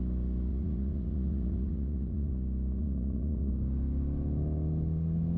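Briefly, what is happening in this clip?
A 2005 Yamaha YZF-R1's inline-four engine, straight-piped and loud, on the move. Its pitch drops and picks up again a few times early on, holds steady for a long stretch.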